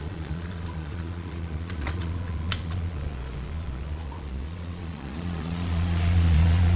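A low engine-like rumble that swells to its loudest about five and a half seconds in, with a few faint clicks earlier on.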